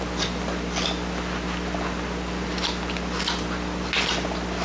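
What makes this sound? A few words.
knife carving wood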